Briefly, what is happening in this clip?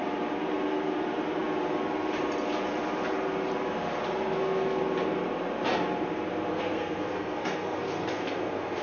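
Hütter freight elevator from 1951 travelling in its shaft: the drive running with a steady hum of several tones, with a few sharp clicks along the way.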